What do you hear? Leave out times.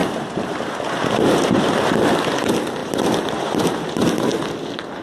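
New Year's fireworks going off around the neighbourhood.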